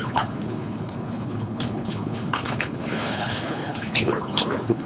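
Water dripping and small irregular clicks and knocks as a boat-style transom sonar transducer is handled back into the water of an ice-fishing hole, over a low steady hum.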